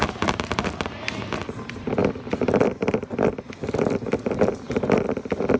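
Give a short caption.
Dense crackling and rattling handling noise from a camera carried in hand while walking.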